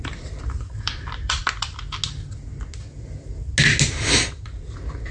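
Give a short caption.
Light plastic clicks and rattles of an Echo CS-271T chainsaw's top cover and small parts being handled on a workbench.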